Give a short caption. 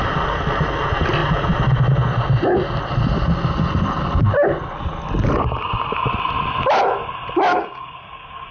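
A dog whimpering with a few short yips while wading in a swimming pool, over water sloshing and a steady hum picked up by a camera at and under the water's surface.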